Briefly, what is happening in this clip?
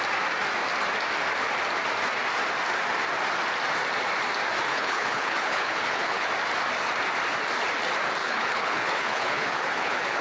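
Audience applauding steadily, a dense even clapping that starts suddenly as the piano stops.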